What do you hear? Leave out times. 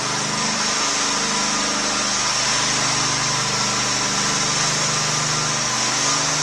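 Small engine of a propane-powered floor burnisher running steadily as its spinning pad is pushed over a tile floor.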